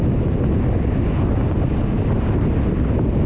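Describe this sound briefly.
A car driving on a wet road: a steady low rumble of tyres and wind with a little hiss.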